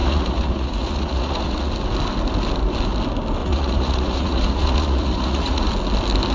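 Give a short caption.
A car driving on an expressway through typhoon weather: a steady roar of tyre, wind and rain noise over a heavy, constant low rumble.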